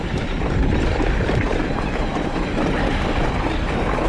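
Mountain bike rolling over a rough, stony trail: tyres crunching on rock with scattered knocks and rattles over a steady low rumble.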